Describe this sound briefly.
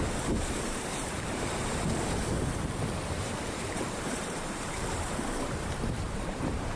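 Whitewater of a small creek rapid rushing around a kayak, with wind rumbling on the microphone.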